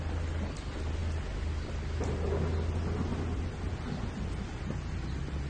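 Heavy rain falling, with a steady low rumble of thunder underneath.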